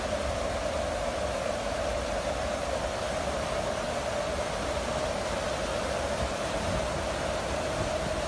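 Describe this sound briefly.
Steady, loud wind and engine noise inside a transport aircraft in flight with its rear cargo ramp open, with a constant drone running through it.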